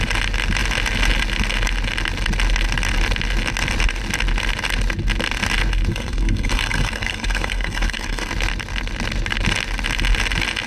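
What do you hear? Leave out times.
Car driving through heavy rain on a wet road, heard from inside the cabin: a steady noise of tyres on wet pavement and rain over a low rumble.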